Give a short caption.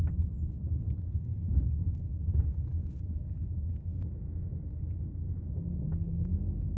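Car cabin road noise while driving: a steady low rumble of tyres and engine, with the engine note rising a few times as the car picks up speed.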